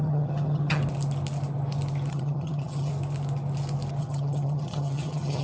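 Clear plastic bag crinkling and bites being taken from a croffle held in it, many small crackles that start about a second in, over a steady low room hum.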